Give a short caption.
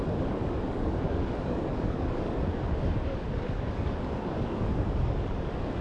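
Surf washing on a beach with wind buffeting the microphone: a steady rushing noise, heaviest in the low end.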